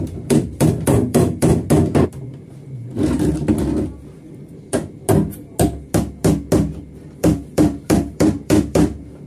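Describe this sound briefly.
Small nails being tapped into thin plywood over a wooden frame, struck with a pair of pliers used as a hammer.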